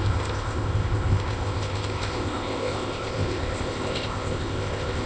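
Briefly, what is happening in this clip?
Honeybee winter cluster humming steadily inside the hive: a low drone with higher overtones above it, picked up close at the inner-cover hole.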